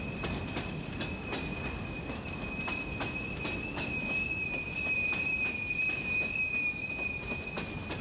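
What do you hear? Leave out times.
Freight cars rolling past with a steady rumble and the clicking of wheels over rail joints.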